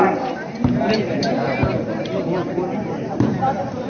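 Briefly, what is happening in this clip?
Voices and chatter around a volleyball court, cut by two short referee whistle blasts.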